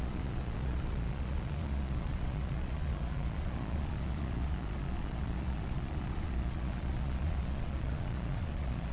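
Iguazu Falls: the steady, loud rush of falling water, heaviest in the low end.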